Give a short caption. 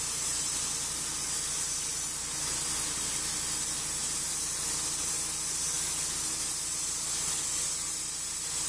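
Engine of a Wood-Mizer band resaw running steadily while it saws poplar boards into lapboard siding.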